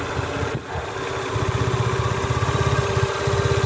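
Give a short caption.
Honda Dio FI scooter's small fuel-injected four-stroke single engine idling steadily.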